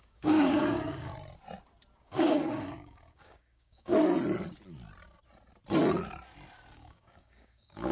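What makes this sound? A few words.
lion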